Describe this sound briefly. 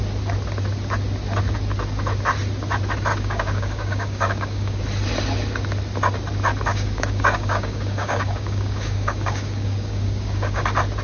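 Pen writing Chinese characters on a sheet of paper: quick, irregular scratches and taps of the pen tip as each stroke is made, over a steady low hum.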